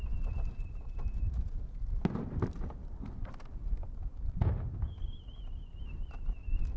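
Aerial fireworks: a whistling shell climbs with a wavering whistle that slowly falls in pitch. Two sharp booms of shells follow about two and four and a half seconds in, with scattered crackles. A second whistle begins soon after the second boom.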